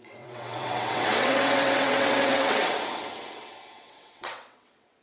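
A torpedo heater's combined fan and air-pump electric motor spins up with a rush of air and a steady whine, then winds down over a couple of seconds, with an electrical hum underneath. The motor is not starting and running properly, a fault the owner puts down to a blown start capacitor. A click comes near the end.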